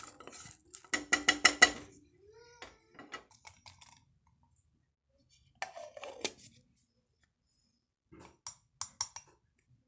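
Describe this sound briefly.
Metal kitchenware clinking and clattering in several short bursts with pauses between: a steel mixer-grinder jar and a spoon being handled and tapped.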